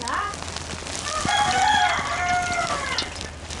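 A rooster crowing once: a long, arching call of about two seconds that begins about a second in.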